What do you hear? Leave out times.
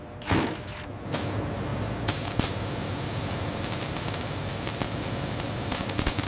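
Steady hiss of a machine cutting head slicing sheet metal, with scattered crackles from the flying sparks.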